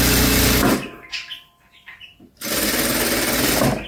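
JACK industrial single-needle sewing machine stitching in two short runs: the first stops about a second in, the second starts a moment later and lasts about a second and a half. Each run ends with a sharp click as the machine stops.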